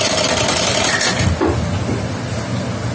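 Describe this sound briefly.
Domestic straight-stitch sewing machine stitching: a few separate needle strokes.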